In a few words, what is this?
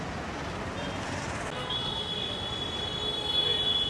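traffic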